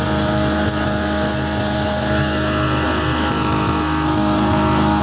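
Mitsubishi TU43 two-stroke brush cutter running steadily at working speed, its nylon line head trimming grass.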